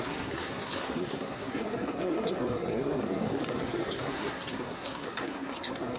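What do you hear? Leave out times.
Open-sea ambience on a small fishing boat.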